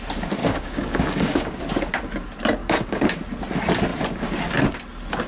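Hard plastic tool organizer cases knocking and clattering as they are handled and stacked into a canvas gym bag: a run of irregular clicks and knocks over a soft rustle of canvas.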